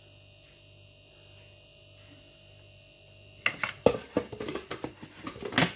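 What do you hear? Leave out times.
Steady low electrical hum.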